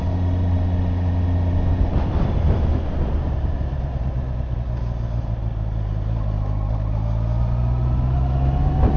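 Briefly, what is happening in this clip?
Honda CBR650R's inline-four engine under way, its revs climbing and falling as the bike accelerates and eases off.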